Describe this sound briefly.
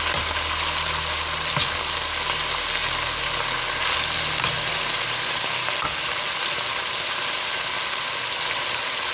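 Cubes of soy-marinated beef sizzling steadily as they fry in a pan in their own juices, with a few sharp clicks along the way.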